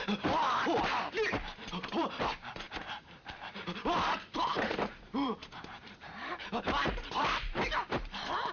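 Kung fu film fight: the fighters grunt, pant and shout in short bursts, over a run of sharp dubbed punch and kick impacts.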